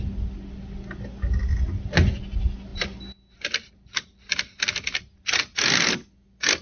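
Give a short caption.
Spare tire hoist on a travel trailer's rear bumper being worked by hand: a run of separate sharp clicks.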